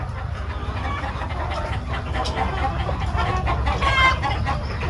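A large flock of chickens clucking all together, many short overlapping calls, with one louder drawn-out call just after four seconds in.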